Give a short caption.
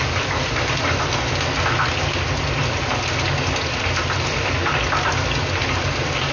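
Karaage (Japanese fried chicken) deep-frying in a pot of hot oil: a steady sizzle full of small crackles and pops.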